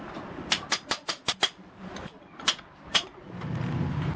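Quick hammer taps on a rust-seized cast-iron belt pulley of a donkey pump, knocking it loose from its shaft: a rapid run of sharp metallic strikes that stops after about a second and a half, then two single knocks. A steady low hum rises in near the end.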